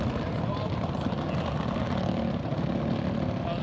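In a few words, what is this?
lawn mower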